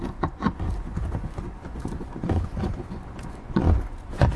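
Irregular clicks and knocks of a hand tool with a Torx T25 bit being fitted to and turning a bolt in a car's interior trim.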